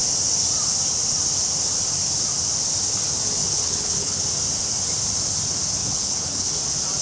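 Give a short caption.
Chorus of cicadas buzzing steadily in a continuous high-pitched drone, over a low outdoor rumble.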